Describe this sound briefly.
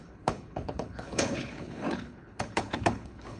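Hands handling a hard plastic toy vehicle while applying stickers: irregular sharp clicks, taps and short rustles of plastic and sticker sheet.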